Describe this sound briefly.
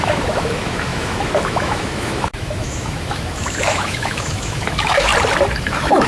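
River water trickling and lapping.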